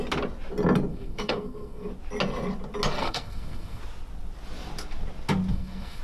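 Metal clanks and scrapes as an electric heat-treating kiln's lift-up door is opened and shut and a blade is set inside with tongs: about half a dozen separate knocks, over a steady low hum.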